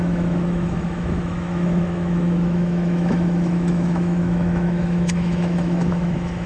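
Party fishing boat's engine running with a steady low hum, over a rush of wind and sea noise; a single sharp click about five seconds in.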